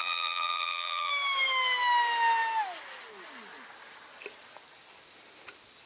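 2150 kV electric motor and propeller of a high-speed RC foamboard plane whining loudly overhead. The pitch sags slowly for about three seconds, then slides steeply down and fades as the motor winds down.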